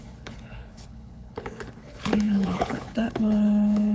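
Soft paper handling with a few light clicks, then about two seconds in a woman's voice sounding wordless held notes, the second one long and steady, much louder than the paper.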